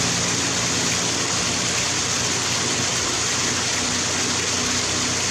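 Small waterfall cascading over a rock ledge into a pool: a steady, even rush of water.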